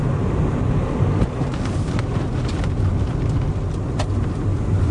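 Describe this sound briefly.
Steady road and engine noise heard from inside a car's cabin while it drives along, mostly low rumble.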